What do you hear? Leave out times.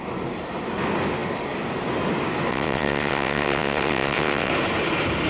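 Tokyu 5000 series electric train with Hitachi IGBT-VVVF control and open 4-pole induction motors running into the station.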